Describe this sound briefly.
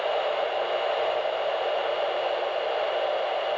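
Loud, steady hiss of static from the speaker of a Realistic FM cordless monitor receiver.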